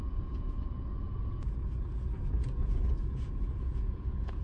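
Steady low rumble of a car driving, heard from inside the cabin: engine and tyre noise on a wet street, with a few faint clicks.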